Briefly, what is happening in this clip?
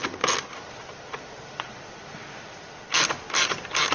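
Ratchet wrench clicking in short runs of strokes with pauses between, as fasteners are worked during assembly of a homebuilt helicopter's main rotor blade.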